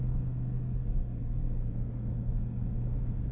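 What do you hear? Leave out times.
Steady car noise heard from inside the cabin while driving: a low engine hum over tyre and road rumble.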